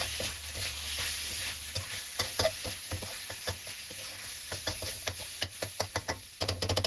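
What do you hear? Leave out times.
Minced pork and stink beans sizzling in a wok while a metal spatula stirs and scrapes the pan, with frequent short clinks and scrapes.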